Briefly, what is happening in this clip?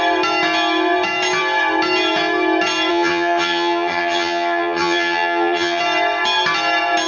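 Swinging bronze church bells pealing together.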